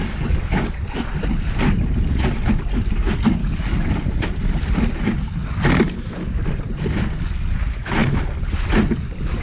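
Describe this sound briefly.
Wind buffeting the microphone aboard a small sailing dinghy, a loud steady rumble, with water slapping and splashing against the hull in quick, irregular splashes as the boat sails through chop.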